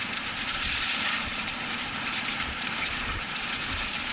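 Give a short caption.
Mountain bike ridden along a leaf-covered dirt singletrack: tyres crunching and hissing through dry fallen leaves over a constant rumble and rattle from the rough trail.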